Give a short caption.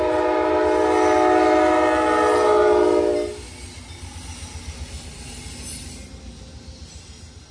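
Locomotive air horn sounding two long blasts.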